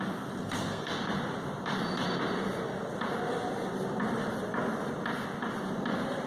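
Chalk writing on a chalkboard: irregular sharp taps and short scrapes as each letter is formed, about one or two a second, over a steady hiss.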